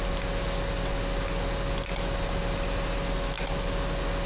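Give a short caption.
Scattered sharp clicks of a computer keyboard and mouse, a few at a time.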